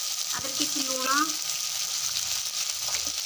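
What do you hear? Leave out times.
Diced brinjal and potato sizzling in hot oil in a kadai as a steady hiss, sautéing, with scattered clinks and knocks against the pan.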